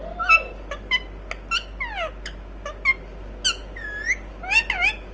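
Ringneck parakeet chattering in a string of short squeaky chirps and clicks, a few a second, each sliding up or down in pitch, with a quicker run of up-and-down squeaks near the end.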